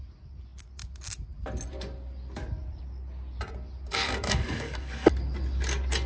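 Light metallic clicks and clinks of steel bolts, washers and stainless sheet-metal stove parts being handled and fitted together by hand, with a denser clatter and rubbing from about four seconds in.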